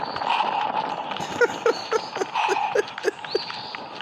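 Footsteps of a person running fast on a path, with quick voiced panting breaths, about three a second, starting about one and a half seconds in.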